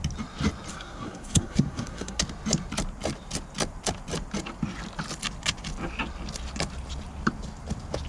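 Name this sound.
fish scaling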